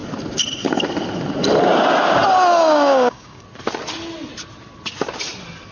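Tennis ball struck by rackets in a rally, with a few sharp hits. A loud drawn-out 'ooh' of voices, falling in pitch, cuts off suddenly about three seconds in. Quieter racket hits of a second rally follow.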